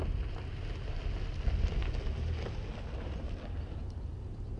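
Wind buffeting the microphone: a loud, fluttering low rumble.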